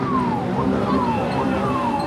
Leba, city center, bridge over Leba canal - biker's parade
a numerous group of bikers cursing around the city, cranking up the engines, spinning wheels, sputtering the exhaust pipes, showing off. crowds cheering the bikers.
Leba, Poland